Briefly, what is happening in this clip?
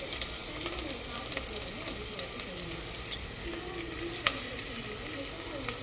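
Food sizzling in a pot on the stove, a steady frying hiss with a few sharp clicks.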